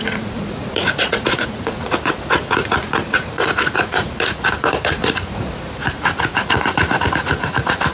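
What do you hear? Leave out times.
Metal-tipped tool scraping pressed eyeshadow out of a makeup palette's pans.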